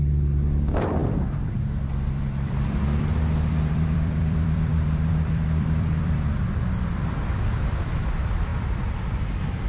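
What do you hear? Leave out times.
Car engine heard from inside the cabin while driving, its pitch sliding up and down a few times as the speed changes. Loud wind and road noise rushes over it for most of the stretch.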